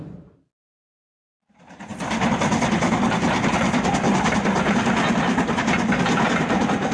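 A steam train running, with a fast, even pulsing beat. It fades in about two seconds in, after a brief silence.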